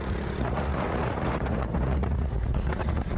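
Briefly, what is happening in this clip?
Wind buffeting the microphone over the steady road and engine noise of a moving vehicle.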